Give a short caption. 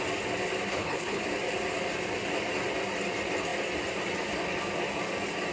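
Steady mechanical hum and hiss that keeps an even level throughout.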